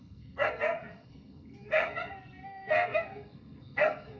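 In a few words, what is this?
dog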